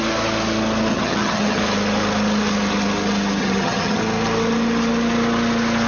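Gas walk-behind rotary lawn mower with a freshly repaired recoil starter, its small engine running steadily with an even hum. There is a slight shift in pitch partway through.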